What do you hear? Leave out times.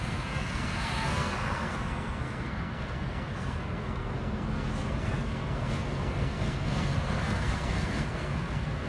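Steady low rumble of road and engine noise heard inside a moving car's cabin at highway speed.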